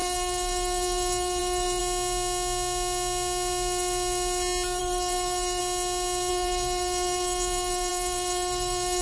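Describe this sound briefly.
AC TIG welding arc buzzing steadily at its 360 Hz weld-current frequency: one unwavering tone with a ladder of overtones and a faint hiss above.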